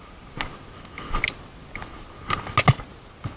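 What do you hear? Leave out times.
Irregular clicks, knocks and rustles of handling noise on an action camera, as a camera strap and hand brush and tap against it close to the microphone.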